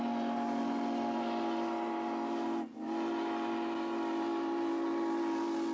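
Steam locomotive whistle blowing a steady chord of several notes in two long blasts, with a brief break about two and a half seconds in.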